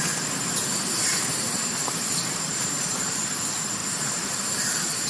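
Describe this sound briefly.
Steady chorus of insects, crickets or cicadas, making a continuous high-pitched drone over a faint outdoor hiss.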